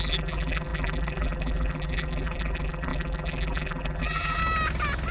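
Steady diesel-type tractor engine running at an even idle-like pace for the miniature tractor, with a short high-pitched tone about four and a half seconds in.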